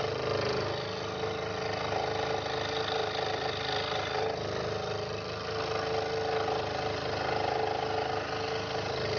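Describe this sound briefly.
Electric scroll saw running steadily, its reciprocating blade cutting a thin wooden board along a curved line.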